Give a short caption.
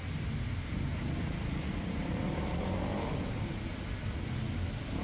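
Road traffic on a wet street: cars and heavier vehicles passing.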